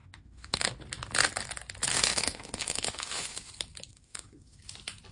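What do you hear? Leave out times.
Plastic candy and snack wrappers crinkling and being torn open by hand, in irregular bursts with short pauses.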